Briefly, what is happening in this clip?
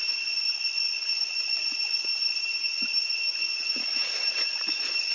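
Steady, high-pitched insect drone holding two even pitches, with faint scattered clicks and rustles.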